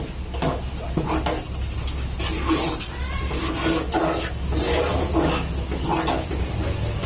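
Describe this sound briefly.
A ladle scraping and knocking against the sides and bottom of a large metal cooking pot in irregular strokes as sticky-rice porridge is stirred, over a steady low hum.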